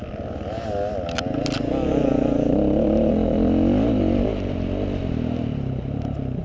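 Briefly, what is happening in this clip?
Off-road motorcycle engine revving up and easing off again and again as it is ridden through mud.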